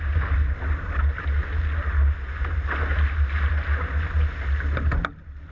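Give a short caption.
Wind buffeting the microphone of an action camera mounted on a Dart catamaran's hull, over water rushing and hissing past the hull as the boat sails fast through spray.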